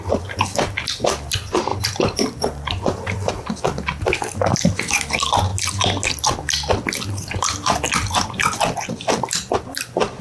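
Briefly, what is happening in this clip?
Close-miked chewing of boiled oxtail and chives.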